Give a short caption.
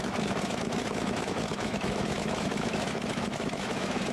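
An engine idling steadily at an even speed, with no revving.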